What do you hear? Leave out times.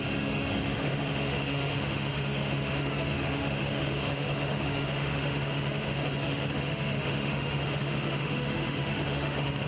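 Weight-shift microlight trike's engine and pusher propeller running steadily at low power while taxiing.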